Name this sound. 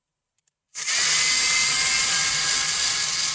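electric screwdriver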